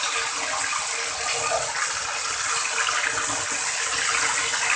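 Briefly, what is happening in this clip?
Pork steak frying in hot oil in an aluminium wok: a steady sizzle with a few small pops.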